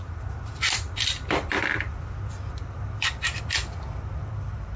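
A Canik TP9SF Elite 9 mm pistol being handled, giving sharp clicks and clacks: a cluster in the first two seconds, then three more a little past the middle.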